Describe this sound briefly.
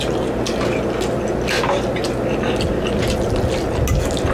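A room fan running steadily, with scattered small wet clicks and squishes from a fork working through spaghetti in meat sauce on a plate.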